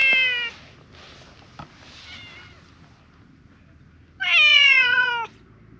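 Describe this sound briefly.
Silver tabby cat meowing loudly.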